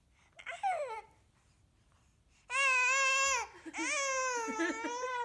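A 19-week-old baby crying out in protest: a short falling squeal about half a second in, then two long high-pitched wavering whines.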